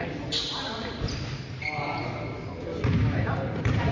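A basketball being dribbled on a wooden gym floor: several irregular bounces that echo around the large hall, with players' voices calling out.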